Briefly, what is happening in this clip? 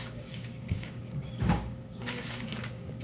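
Eating cereal with a spoon from a plastic bowl: a series of irregular clicks, scrapes and crunches.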